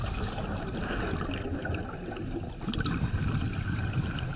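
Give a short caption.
Scuba diver breathing through a regulator underwater.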